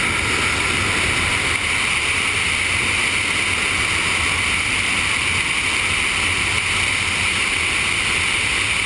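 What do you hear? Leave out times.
Freefall airflow rushing over a camera's microphone during a wingsuit skydive: a loud, steady wind roar with a low rumble that holds without a break.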